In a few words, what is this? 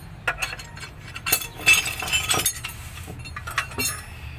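wrench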